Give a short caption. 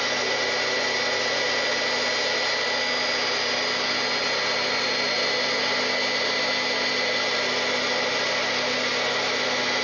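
Dumore belt-driven toolpost grinder running at steady high speed, a steady high-pitched whine over a dense hiss, as its abrasive wheel is trued against a diamond dresser nib.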